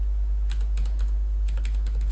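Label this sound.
computer keyboard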